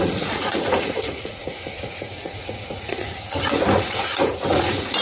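Pieces of green plantain and potato sizzling in hot oil in a steel wok, stirred with a metal spatula. The spatula clicks and scrapes against the pan several times, most often in the second half.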